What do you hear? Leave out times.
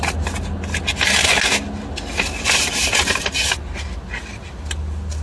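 Paper rustling and crinkling as a mailed letter is handled and opened.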